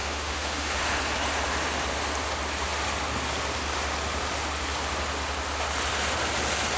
五結鄉季新村, Yilan County - Sound of the waves
Hot weather, In the beach, Sound of the waves, There are boats on the distant sea
Zoom H6 MS+ Rode NT4